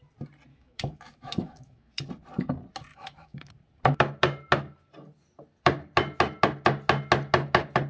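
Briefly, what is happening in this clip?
Kitchen knife chopping a boiled potato on a wooden cutting board.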